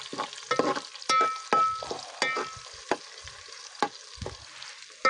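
Metal ladle stirring sliced onions frying in oil in a metal cooking pot. The ladle scrapes and knocks against the pot again and again, some knocks ringing briefly, over a steady sizzle. The loudest knock comes near the end.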